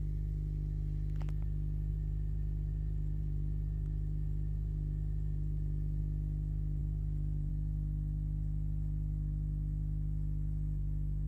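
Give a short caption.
Subaru EJ257 turbocharged flat-four, freshly rebuilt, idling steadily from the driver's seat.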